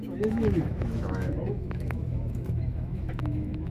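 Restaurant dining-room ambience: short stretches of voices over a steady low hum, with scattered light clicks.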